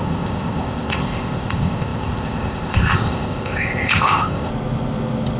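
Scattered clicks of a computer keyboard and mouse as shortcut keys and buttons are pressed one at a time, with the loudest few close together about four seconds in, over a faint steady hum.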